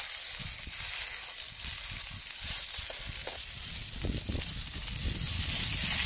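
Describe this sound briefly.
Steaks sizzling in a titanium Trangia frying pan over a methylated-spirits burner: a steady high hiss. Underneath are irregular low bumps and rumbles.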